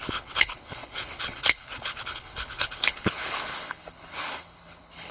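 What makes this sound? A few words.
knife on wood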